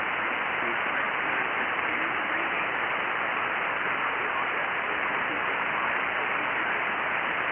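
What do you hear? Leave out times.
Steady hiss of band noise from an HF ham transceiver's speaker on 40-metre SSB. The other station's voice has faded down into the noise, leaving only faint traces of it.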